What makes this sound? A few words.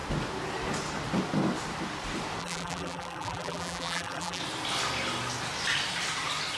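room noise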